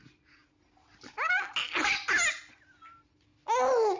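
Infant laughing and babbling in a few short, high-pitched bursts from about a second in, with a louder voice starting just before the end.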